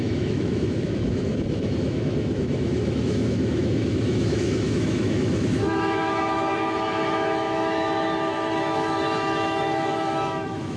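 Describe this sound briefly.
Kansas City Southern diesel freight locomotive's multi-chime air horn, sounding three long blasts for the grade crossing as the train approaches and passes. Under and between the blasts the train rumbles, and its wheels clack on the rails as hopper cars roll by.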